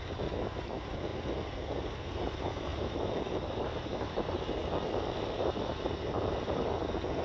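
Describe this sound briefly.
Wind buffeting a phone microphone on a moving motorbike, in uneven gusts over the low rumble of the motorbike running along the road.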